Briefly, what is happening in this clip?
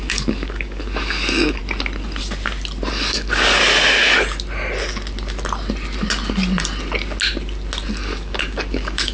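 Close-up chewing of a tough microwaved dough snack pocket by a toothless mouth, gumming the food with many small wet clicks and smacks.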